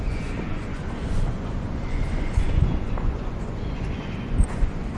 amsterdam, 2009, canal ambience, invisisci